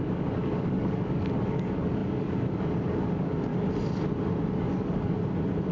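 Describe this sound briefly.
Airbus A320's jet engines heard from inside the cabin while the airliner taxis: a steady, loud cabin hum with a low drone.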